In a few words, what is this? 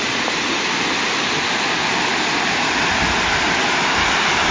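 dam overflow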